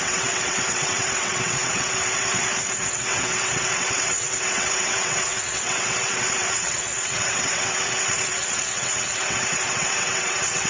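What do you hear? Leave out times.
Angle grinder running steadily against the steel of an axe head clamped in a vise, a constant whine under a harsh grinding noise.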